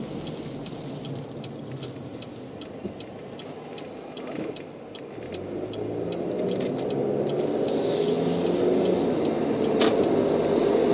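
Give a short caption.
A car's turn-signal indicator ticking evenly inside the cabin while the car waits to turn.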